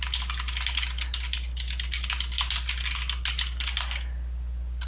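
Computer keyboard being typed on: a fast, faint run of keystroke clicks that stops about four seconds in, with one more keystroke near the end.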